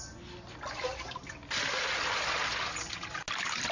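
Water poured into a stainless-steel bowl: a steady rushing splash that starts and stops suddenly and lasts a little under two seconds. After it come quieter sloshing and splashing as hands wash squid in the water.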